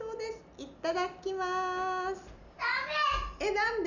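A woman speaking Japanese in a high, lively voice. She holds one long steady note about halfway through, then a louder, higher exclamation near the end.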